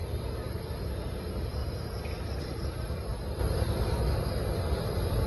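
Night-time chorus of crickets: a steady, high-pitched trill, over a low rumble that grows louder about two-thirds of the way in. A brief chirp sounds right at the start.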